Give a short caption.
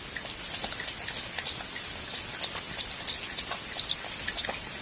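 Tabby cat lapping water from a stainless steel bowl: a steady run of faint, quick wet clicks from its tongue, the "chat-chat-chat" drinking sound.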